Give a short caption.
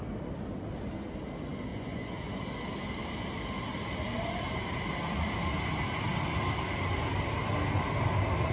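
JR Kyushu 817 series electric commuter train pulling away from the platform.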